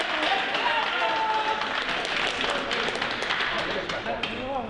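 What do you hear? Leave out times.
Indoor futsal game in a large sports hall: players' shouts and calls mixed with the thuds of the ball being kicked and bouncing on the hard court floor.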